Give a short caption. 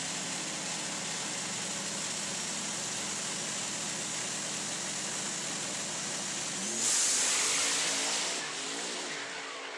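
Two drag-racing cars' engines running steadily at the starting line.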